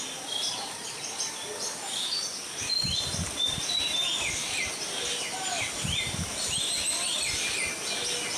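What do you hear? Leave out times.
Many small birds chirping and twittering over one another without pause, above a steady thin high-pitched hiss, with a few brief low rumbles.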